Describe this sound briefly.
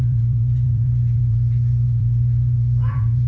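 A steady low electrical or machine hum that does not change, with faint, short, scattered high chirps over it.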